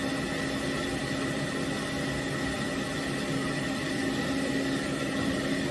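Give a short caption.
Stand-mounted pet grooming dryer running steadily: a constant motor hum with a high whine over the rush of blown air.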